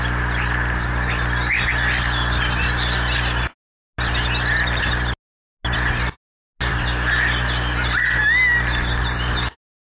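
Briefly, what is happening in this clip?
Steady hum and hiss from an outdoor nest-cam microphone.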